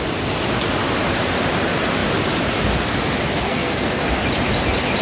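Steady rush of water spilling over a low river dam.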